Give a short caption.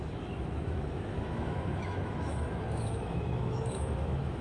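Steady outdoor background noise, a low even rumble.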